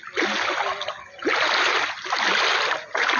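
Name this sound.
wading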